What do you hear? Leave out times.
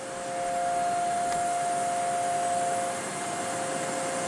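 Kern CNC mill spindle whining steadily at 42,000 RPM during its warm-up cycle, a high hum like an angry bumblebee.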